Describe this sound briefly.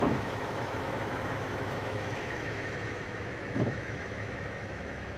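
Crane truck's engine idling with a steady low hum.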